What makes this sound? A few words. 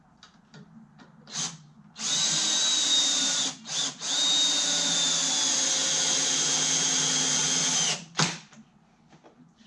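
power drill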